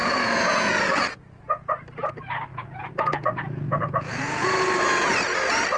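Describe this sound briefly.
Cordless drill boring a hole through aluminium plate in two runs.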